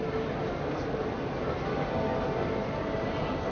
stuttgart, kleiner schlossplatz
sunday on the Kleiner Schlossplatz
Stuttgart, Germany